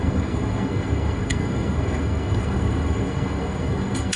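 A steady low mechanical hum in the background, with small plastic clicks as a turn-signal relay and its plastic cover are handled: one faint click about one and a half seconds in, and two sharp clicks near the end.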